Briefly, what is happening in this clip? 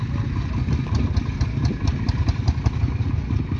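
Vintage tractor engines running steadily under load while pulling ploughs.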